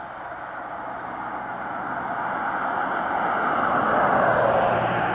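A vehicle passing on the road, its tyre and engine noise growing steadily louder to a peak about four and a half seconds in, then starting to fade.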